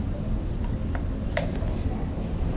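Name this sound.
fuel pump module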